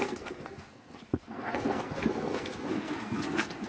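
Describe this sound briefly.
A tall wooden plunger churn being worked by hand: liquid sloshing in long swishing strokes.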